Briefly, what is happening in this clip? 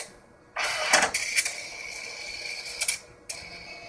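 ADIC FastStor 2 tape autoloader's internal robotic mechanism running an import to a slot: a string of short motor whirs and sharp clicks as it moves a tape cartridge.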